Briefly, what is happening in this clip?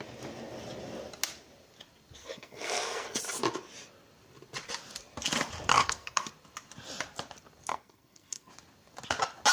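Rubber balloon handled and rubbed between the hands: irregular bursts of rubbing and crinkling, with a few short sharp snaps.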